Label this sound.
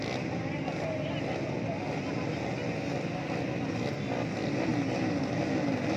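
dirt bike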